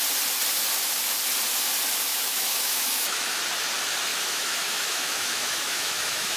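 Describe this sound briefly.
Sherman Falls, a high curtain waterfall on Ancaster Creek: a steady rush of falling and flowing water.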